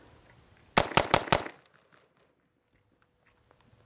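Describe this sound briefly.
F1 Firearms HDR15 AR-15 rifle in .223 Wylde, fitted with a muzzle brake, fired rapidly in two quick strings of about five or six shots each.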